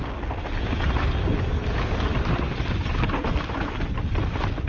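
Mountain bike descending a dusty dirt trail at speed: tyres rumbling over the dirt and the bike rattling and knocking over bumps, with wind buffeting the microphone.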